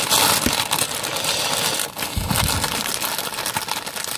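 Soft crinkling and crackling of the clear plastic film wrapped around a stack of paper cups as hands handle it and press a plastic ruler against it, growing fainter toward the end.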